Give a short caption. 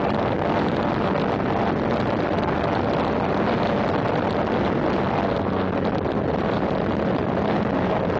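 Twin Mercury OptiMax 300XS V6 two-stroke outboards running at high speed, with wind and spray rushing past the microphone.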